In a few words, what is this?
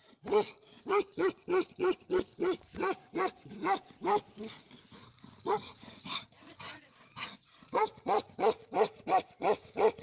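dog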